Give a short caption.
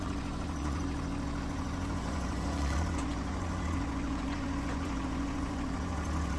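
John Deere compact tractor's diesel engine idling steadily.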